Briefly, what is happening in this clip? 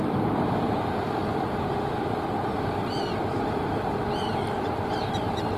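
Steady, even drone of a small cruise ship's engines and machinery passing close by on the water.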